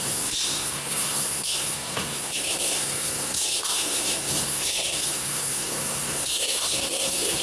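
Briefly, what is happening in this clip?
Fried rice sizzling in a hot wok as it is stirred and tossed with a steel ladle.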